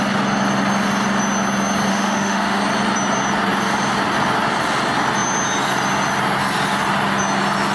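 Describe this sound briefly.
Heavy road-paving machinery running steadily, its diesel engines giving a constant, unchanging drone.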